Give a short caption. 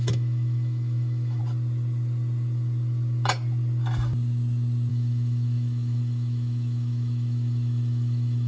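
Steady low hum with a few faint clicks and taps over it.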